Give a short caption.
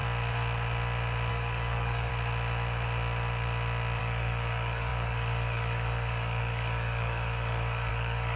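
Vehicle engine running steadily at highway cruising speed, a constant low hum with road and wind noise and no change in pace.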